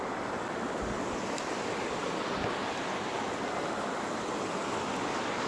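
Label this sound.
river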